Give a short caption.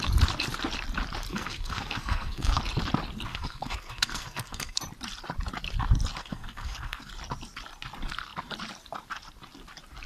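American paint horse walking on a gravel road, its hooves crunching on the stones in an uneven patter.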